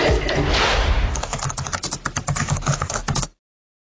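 Computer keyboard typing: rapid, irregular keystrokes for about two seconds that stop abruptly, as text is typed into a search bar. A little rustling comes first.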